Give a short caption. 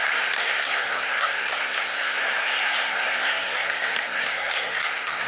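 Audience applauding: many hands clapping steadily.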